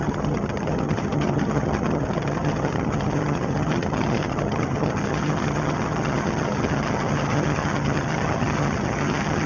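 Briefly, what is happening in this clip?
Mitsubishi Lancer Evo 3 rally car driving fast on a gravel stage, heard mostly as a steady rush of wind buffeting the outside-mounted camera's microphone over the car's engine and tyres.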